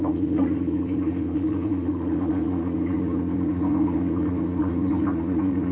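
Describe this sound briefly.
LG front-loading washing machine tumbling its drum through water on a wash cycle: the motor hums steadily over water sloshing.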